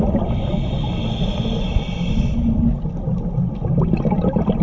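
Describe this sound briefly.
Scuba diver breathing through a regulator underwater.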